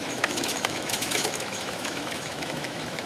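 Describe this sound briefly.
Steady outdoor background noise with a few scattered sharp clicks.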